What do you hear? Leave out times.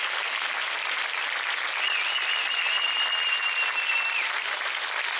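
Audience applauding steadily.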